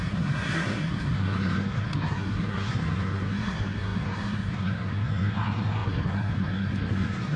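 A steady low hum at an even level.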